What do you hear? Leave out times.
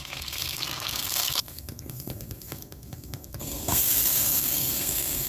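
Food sizzling as it cooks.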